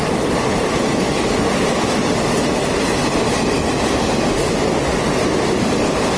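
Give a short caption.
Passenger express train sounding a long, loud multi-tone horn as it runs through at speed without stopping.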